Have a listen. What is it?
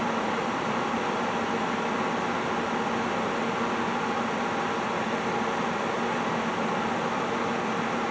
Sound effects > Other mechanisms, engines, machines
PC Ambient Sound
Sound created by me.